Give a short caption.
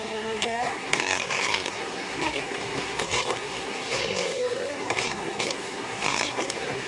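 Electric mixer switched on and run through mashed potatoes.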